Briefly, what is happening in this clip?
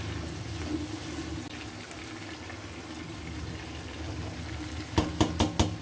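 Vegetables sizzling and crackling in hot oil as they are stir-fried in a pan, with a wooden spatula scraping through them.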